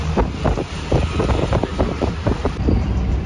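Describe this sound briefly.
Ride inside a moving auto-rickshaw: the vehicle's low rumble with irregular rattling and knocking, and wind buffeting the microphone.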